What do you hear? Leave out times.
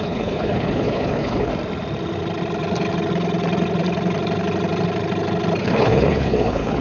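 Boat motor running steadily at low speed.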